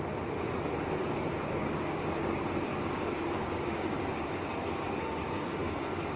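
Diesel-hauled passenger train passing close by: a steady mix of the locomotive's engine and its wheels running over the rails.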